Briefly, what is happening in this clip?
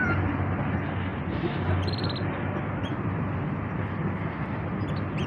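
A caged canary gives a few short chirps over steady background hiss.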